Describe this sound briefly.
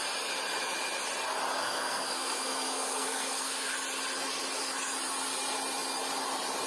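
Handheld electric air blower running steadily, blowing dust out of an opened solar inverter's circuit boards.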